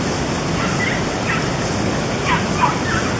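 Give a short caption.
A pack of boar-hunting hounds in full cry, heard faintly: many short yelps and bays overlapping.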